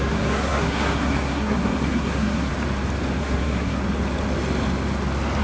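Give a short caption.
Wind buffeting the microphone over the sea, with the wash of waves and a steady low rumble underneath.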